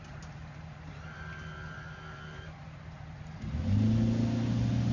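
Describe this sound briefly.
Low steady hum of an idling engine.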